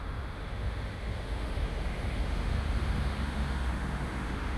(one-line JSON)
{"title": "Schwanthalerstraße, 慕尼黑 Germany - walking in the Street", "date": "2014-05-11 00:22:00", "description": "walking in the Street.traffic sound", "latitude": "48.14", "longitude": "11.55", "altitude": "525", "timezone": "Europe/Berlin"}